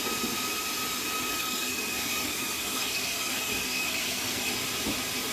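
Cooling fan of a portable 300-bar PCP air compressor running steadily with the compressor pump stopped: an even airy hum with a steady high whine on top.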